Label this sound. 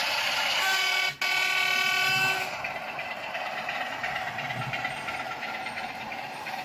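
model train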